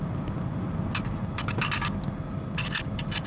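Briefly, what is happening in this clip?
Hard plastic clicking and tapping as small plastic model kit parts and a clear acrylic display case are handled, in scattered clusters of sharp clicks.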